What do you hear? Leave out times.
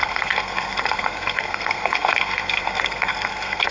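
Underwater crackle heard on a shallow seabed: a dense, steady patter of many tiny irregular clicks.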